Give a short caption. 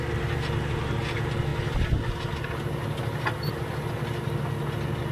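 Tractor engine running steadily under load while pulling a mounted reversible plough through the soil.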